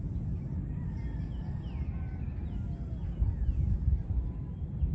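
Low, gusting wind noise on the microphone ahead of a thunderstorm, with a few stronger gusts after the middle. Faint bird calls with short gliding notes come through about one and a half to three and a half seconds in.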